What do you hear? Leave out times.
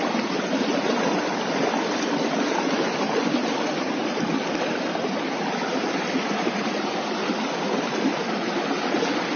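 Steady rushing of flowing water from a stream or river, unchanging throughout.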